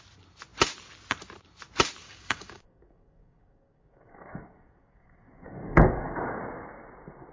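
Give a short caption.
A shaken, unopened can of Coca-Cola slammed onto an asphalt driveway.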